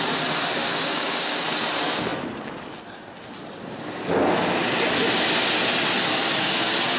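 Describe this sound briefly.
Ground fountain fireworks (anar) spraying sparks with a loud, steady hiss.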